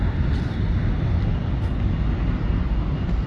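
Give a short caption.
Steady low rumble of road traffic in a city street, with a few faint clicks.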